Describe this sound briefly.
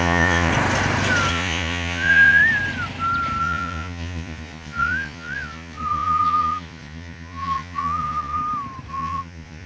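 A person whistling a slow tune of held notes that step up and down. A vehicle passes.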